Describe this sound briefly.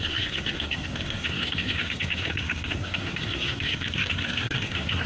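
A continuous chorus of insects such as crickets, made of many fast chirps blending into a steady high-pitched trill that swells and eases slightly.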